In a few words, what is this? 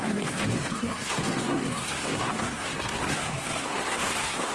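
river water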